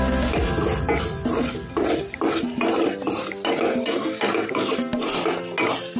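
Wooden spatula stirring and scraping against a stainless steel kadai, about two strokes a second, as beaten egg is broken up into crumbles while it sets.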